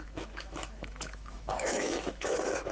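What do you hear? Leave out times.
Close-miked wet chewing and mouth sounds of a person eating a soft, saucy egg, tomato and green-pepper stir-fry.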